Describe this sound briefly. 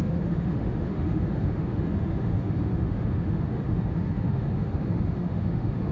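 Airbus A321 jet engines at takeoff thrust, heard from inside the cabin as a loud, steady deep rumble through the takeoff roll and climb-out.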